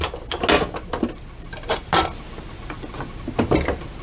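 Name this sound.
toy motor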